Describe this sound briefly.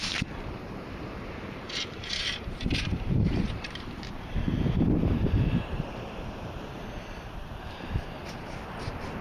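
Wind buffeting the microphone over a steady wash of beach surf.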